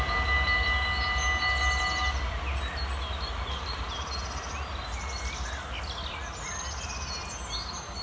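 Level-crossing warning bells ringing as a steady, multi-toned ring that stops about two and a half seconds in, as the barriers start to lift after the train has passed. Then birds chirp over a low rumble.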